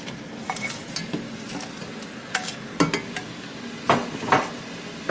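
A spoon knocking and scraping against a cooking pot and a foil tray as pieces of cooked meat are dropped into a simmering pepper stew, about eight irregular clicks and knocks. Underneath is a steady hiss from the hot stew.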